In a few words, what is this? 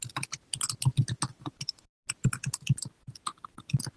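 keyboard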